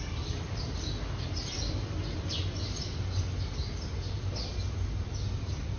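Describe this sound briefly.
Small birds chirping in short, irregular calls over a steady low rumble.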